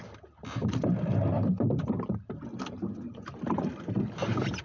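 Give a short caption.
A fisherman moving about and handling gear on a small wooden boat.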